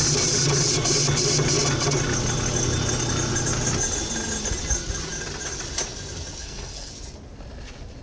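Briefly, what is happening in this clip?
Metal lathe running under power while a facing cut is taken across a cast iron handwheel, with a steady motor hum and a high hiss.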